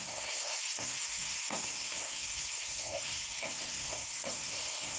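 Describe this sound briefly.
Diced onion and tomato sizzling in oil in a non-stick frying pan, the tomatoes cooking down as they are stirred with a wooden spoon. A steady hiss.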